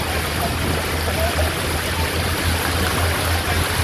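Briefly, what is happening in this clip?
Tour boat's motor running steadily with a low hum, under a constant wash of water and wind noise.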